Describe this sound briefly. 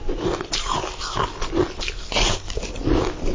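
Close-up biting and chewing of a frosty sweet ice bar: continuous crunching and crackling of ice between the teeth in a steady chewing rhythm.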